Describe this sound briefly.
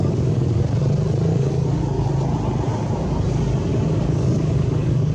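A motor engine running steadily with a low hum.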